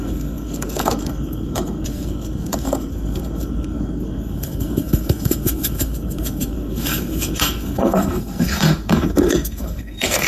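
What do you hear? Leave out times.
Ice cubes clattering in a glass jar and iced coffee poured over them, among scattered clinks and knocks of glass and dishes on a countertop.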